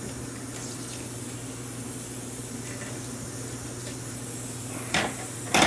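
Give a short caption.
Soldering iron tip being cleaned in a brass-wool tip cleaner over a steady hiss.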